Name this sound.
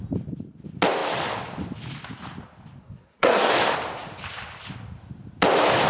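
rifle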